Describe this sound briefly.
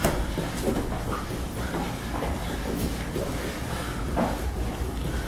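Two grapplers scuffling and shifting their weight on a foam training mat, with irregular knocks and thuds of bodies and limbs against it.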